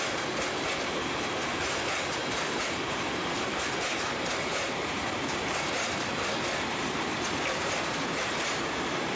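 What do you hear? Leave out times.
Long freight train of open gondola wagons rolling past, steel wheels running over the rails in a steady, unbroken rumble and clatter.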